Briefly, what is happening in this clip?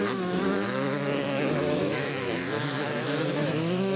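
Several motocross bikes racing past, their engines revving up and down in overlapping rising and falling whines as the riders open and close the throttle and shift.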